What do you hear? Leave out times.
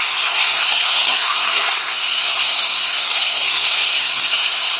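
Chicken pieces sizzling steadily as they fry in hot oil in a kadai, with a metal spatula now and then knocking and scraping against the pan as the pieces are turned.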